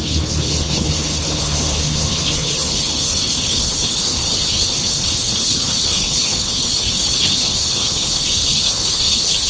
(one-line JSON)
{"title": "Sec., Minfu Rd., Yangmei Dist., Taoyuan City - In the pool side", "date": "2017-08-11 18:16:00", "description": "In the pool side, Traffic sound, Opposite the train running through, Cicadas, Garbage truck passes, Zoom H2n MS+XY", "latitude": "24.92", "longitude": "121.13", "altitude": "138", "timezone": "Asia/Taipei"}